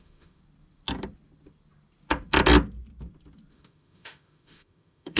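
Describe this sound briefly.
Irregular metallic clicks and knocks of hand tools, nuts and bolts being worked at fuse holders and bus bars.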